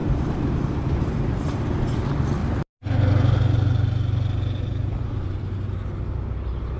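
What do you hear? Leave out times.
Roadside traffic: passing cars and motorbikes over a steady low rumble.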